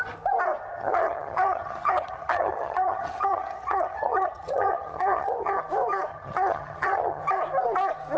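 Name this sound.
dog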